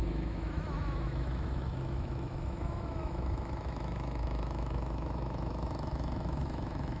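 Car driving along a paved road, heard from inside: a steady low rumble of engine and tyre noise.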